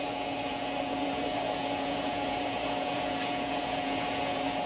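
Automatic egg incubator running with a steady electric motor hum while its egg turner tilts the egg trays back toward level.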